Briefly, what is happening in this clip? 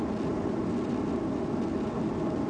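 Loud, steady roar inside the cabin of a Boeing 737-400 during the landing roll-out just after touchdown: its CFM56-3 engines and the wheels on the wet runway.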